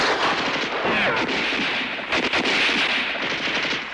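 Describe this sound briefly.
Heavy gunfire: many shots in rapid, overlapping bursts almost without pause.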